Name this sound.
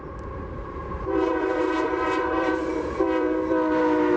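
freight train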